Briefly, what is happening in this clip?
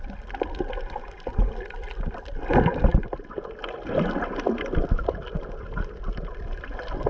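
Underwater sound from a submerged GoPro Hero 8 microphone while snorkeling: muffled water sloshing and gurgling against the camera, with irregular low thumps and surges as it moves through the water. A faint steady hum sits underneath.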